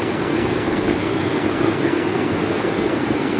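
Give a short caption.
Small waterfall pouring steadily over granite boulders into a rock pool: a constant, even rush of falling water.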